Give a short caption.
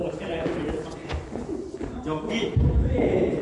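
Cricket ball impacts echoing around an indoor nets hall.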